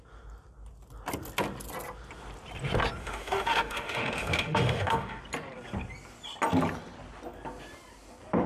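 A run of rattling clicks and knocks from an old wooden door being unlatched and pushed open.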